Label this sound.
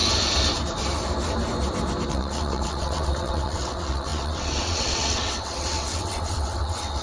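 leather rubbing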